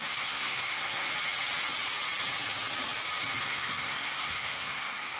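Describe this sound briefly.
HO scale model train running on the track: a steady rattle of small wheels and motor whir that slowly fades as the train moves away.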